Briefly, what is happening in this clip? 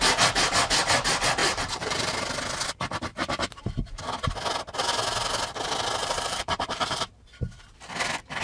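Sandpaper rubbed by hand over the edges and corners of a wooden cutting board, easing the sharp edges.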